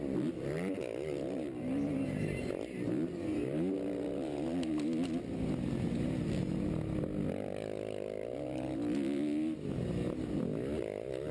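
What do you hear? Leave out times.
Motocross bike engine heard close up from on board, loud, its revs rising and falling over and over as the throttle is worked and gears change.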